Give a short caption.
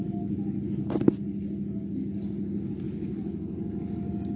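A steady low hum runs throughout.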